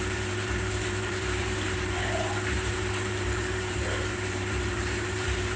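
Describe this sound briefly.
Steady mechanical hum, like a motor running.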